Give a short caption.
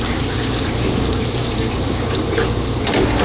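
Steady hum of commercial kitchen equipment with scattered light clicks and knocks of a metal baking tray being handled.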